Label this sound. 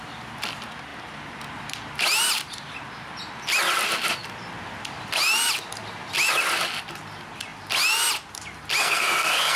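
cordless drill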